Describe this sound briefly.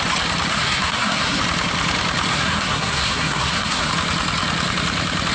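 Single-cylinder Yanmar diesel engine of a Quick G1000 two-wheel hand tractor running steadily as it drives the tractor through mud.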